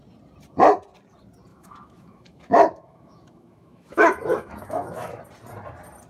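A dog barking: two single sharp barks about two seconds apart, then a run of quicker barks and yips from about four seconds in.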